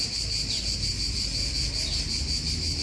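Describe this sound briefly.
Steady, high-pitched chorus of insects droning without a break, over a low rumble of wind on the microphone.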